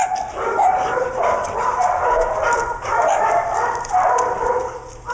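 Many kennelled dogs barking over one another, a continuous din of short overlapping barks.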